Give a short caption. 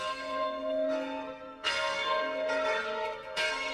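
The electrically swung bronze bells of the Collegiata of San Gimignano, cast by De Poli, ringing a festive full peal.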